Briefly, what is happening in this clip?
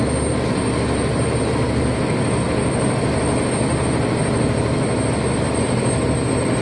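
Khlong Saen Saep canal express boat's engine running loud and steady under way, with water rushing past the hull.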